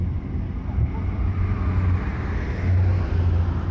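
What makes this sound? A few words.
fireworks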